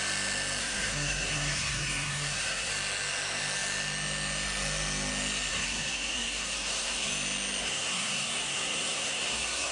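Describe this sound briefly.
Electric machine polisher running steadily as its foam pad works a one-step compound over car paint.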